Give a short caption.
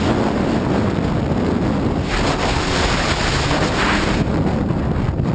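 Sea-Doo personal watercraft under way: a steady rush of wind buffeting the microphone and water sweeping past the hull.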